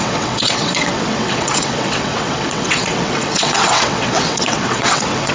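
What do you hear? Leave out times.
A person eating breaded pork cutlet curry close to the microphone: chewing and biting, with scattered short clicks and scrapes from a plastic spoon in a plastic takeout tray.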